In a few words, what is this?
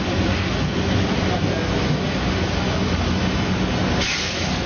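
gas torch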